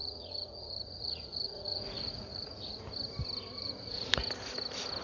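A cricket chirping in a steady string of short, high pulses, over the low buzz of honeybees from an open hive. A single sharp click comes about four seconds in.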